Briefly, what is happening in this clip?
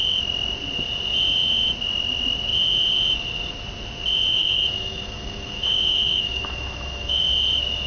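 Crickets chirping.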